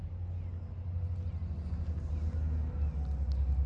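Steady low outdoor rumble with a faint hum above it.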